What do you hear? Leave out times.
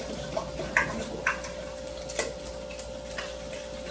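A spoon clicking and scraping in a small cup, a few scattered taps, over a steady electrical hum.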